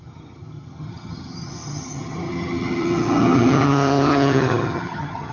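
B8 Audi A4 accelerating past: the engine note rises in pitch and grows louder as the car approaches, is loudest as it passes about three and a half seconds in, then drops and fades as it drives away.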